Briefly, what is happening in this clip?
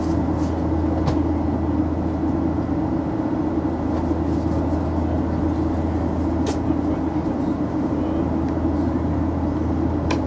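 Steady in-flight cabin noise of a Boeing 737-800: a constant rush of engine and airflow noise over a low hum, with a few faint clicks now and then.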